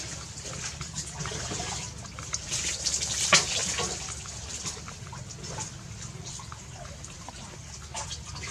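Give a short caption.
A puppy lapping and chewing watery rice from a bowl: irregular wet slurps and smacking clicks.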